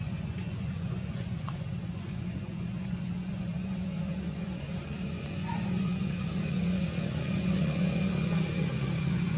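Steady low motor-like hum, growing a little louder in the second half, with a few faint clicks.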